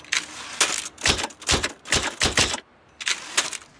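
Manual Hangul typewriter typing: typebars striking the paper in an irregular run of about nine sharp clacks, with a brief pause a little before the end.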